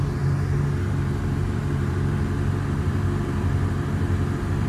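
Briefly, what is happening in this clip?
Twin Volvo Penta KAD300 six-cylinder diesel sterndrives running steadily at cruise, about 3000 RPM with the boat on the plane, together with the rush of water along the hull.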